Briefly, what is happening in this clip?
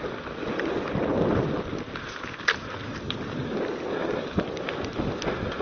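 Mountain bike ridden fast over a gravel trail: steady tyre and wind noise, broken by sharp clicks and rattles from the bike over bumps.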